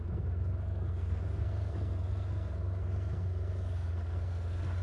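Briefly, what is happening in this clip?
A motor vehicle's engine running steadily under way, with a heavy low rumble and a steady droning hum.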